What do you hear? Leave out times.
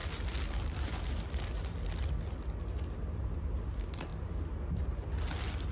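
Scissors cutting through a parcel's packaging, and the wrapping crinkling and rustling with many sharp crackles as it is torn and pulled open. A low steady hum runs underneath.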